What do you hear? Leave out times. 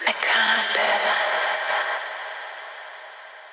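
Opening of a techno track: a thin, radio-like sample with no bass.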